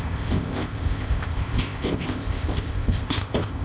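Hands smoothing and handling a lightweight dotted fabric garment on a cutting mat: faint fabric rustling over a steady low hum, with a few soft taps about three seconds in.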